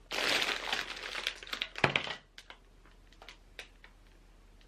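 Plastic bags full of LEGO bricks crinkling as they are lifted and handled, loudest for about a second and a half near the start, with a sharp click about two seconds in. After that, only faint rustles and small clicks of the bags and bricks being shifted.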